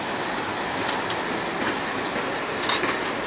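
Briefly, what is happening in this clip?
Diesel-hauled passenger train passing slowly: the locomotive's running noise first.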